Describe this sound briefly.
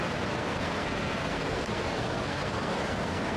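Ocean surf breaking on a beach.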